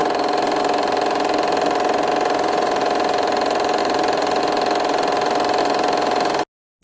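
Film projector running, a steady fast mechanical clatter and whir that cuts off suddenly near the end. It is followed by a couple of sharp clicks from a cassette recorder's play key being pressed.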